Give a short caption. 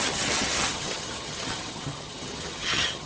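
A person's quiet breathing and clothing rustle.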